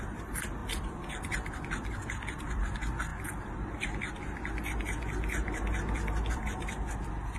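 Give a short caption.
A squirrel gnawing and chewing a carrot: faint, quick, irregular crunching clicks that keep going with only short pauses.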